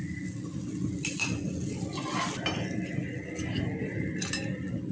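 Metal spatula clinking and scraping against a nonstick frying pan and plate as fried pumpkin chops are lifted out, with a few sharp clinks, the loudest about a second in and a couple more near the end.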